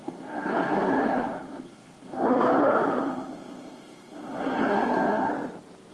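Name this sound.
breathing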